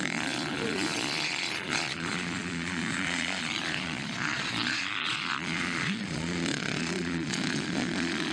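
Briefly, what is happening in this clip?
Several motocross bikes racing, their engines revving up and down as they work through the turns and jumps. The engines overlap, with pitches that keep rising and falling as riders get on and off the throttle.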